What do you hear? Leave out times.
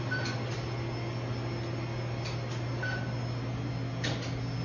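Steady low hum of running machinery and fans in a mechanical room.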